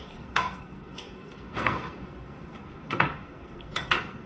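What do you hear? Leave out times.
Metal spoon clinking and scraping against a glass bowl as diced fish is stirred.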